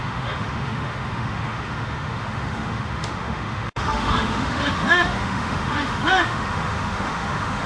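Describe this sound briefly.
Steady outdoor background noise.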